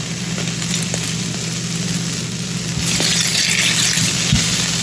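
Sliced onion, green capsicum and seitan strips sizzling in a frying pan. About three seconds in, a spatula starts stirring them and the sizzle turns louder and crackly, with light scrapes.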